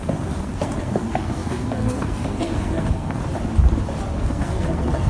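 Footsteps of people walking on a cobblestone street, a steady stepping of about two steps a second.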